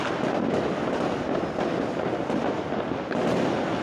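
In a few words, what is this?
firecrackers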